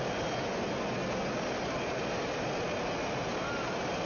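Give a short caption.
Potato french-fry processing line machinery (washer-peeler, elevator and conveyors) running with a steady, even mechanical din.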